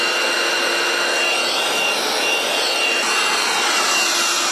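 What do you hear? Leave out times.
Cuckoo robot vacuum running over the floor: a steady rush of suction air with a thin, constant high whine from its fan.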